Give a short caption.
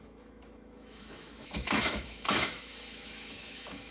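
Sharp wooden knocks and clacks as cedar boards are set down and shifted into place, in scattered groups of two or three.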